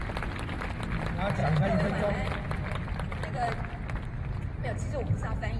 Liberty Square, Taipei - Speech - anti-nuclear
Former Prime Minister of Japan （Mr. Naoto Kan かん なおと）, Speech on anti-nuclear stance and the Japanese experience of the Fukushima Daiichi nuclear disaster, Sony PCM D50 + Soundman OKM II
Taipei City, Taiwan